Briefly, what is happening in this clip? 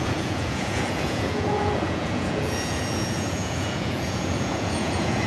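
Double-stack container freight cars rolling past: a steady noise of wheels on rail.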